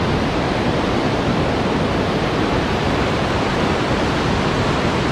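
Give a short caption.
Steady rushing of a tall waterfall, an even wash of falling water.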